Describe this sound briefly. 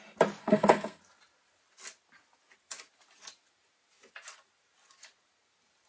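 Metal clunks and knocks as a Lycoming O-360 crankshaft is gripped and shifted in its open crankcase half.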